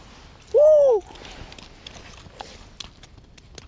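A short, loud vocal sound, rising then falling in pitch, about a second in, followed by scattered faint clicks and taps of fishing gear being handled on the ice.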